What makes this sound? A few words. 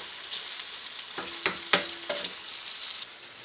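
frying pan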